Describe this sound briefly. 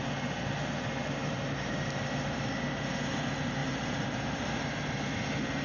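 John Deere 135G excavator's diesel engine running steadily under load as it lifts a fiberglass pool shell, with steady whining tones over the engine sound.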